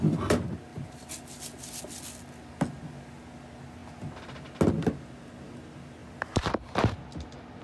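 A Spin Master Etch A Sketch being shaken by hand to erase the drawing: irregular rattles and sharp knocks from the plastic case, coming in several separate bursts a few seconds apart.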